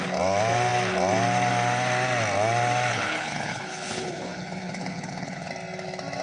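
Small two-stroke engine of a Cantas motorised oil palm harvesting pole, revved up in three quick throttle bursts with brief dips between them. It then drops to a lower, steady speed for a few seconds and revs up again near the end.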